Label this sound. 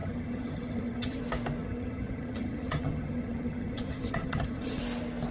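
rubber stamp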